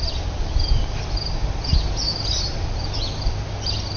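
Insect chirping in short, even pulses about every half second, over a steady low outdoor rumble.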